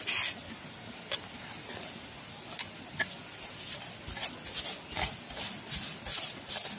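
Stone pestle grinding fried peanuts and chilli paste in a flat stone mortar (cobek): a few scattered taps at first, then, from about halfway, quick rasping strokes of stone on stone, about three a second and growing louder.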